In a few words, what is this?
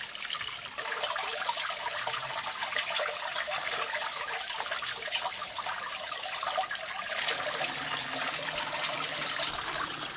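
water tap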